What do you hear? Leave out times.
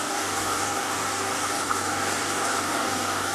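Motorboat engine running steadily at speed while towing a tube, with rushing water and wind noise.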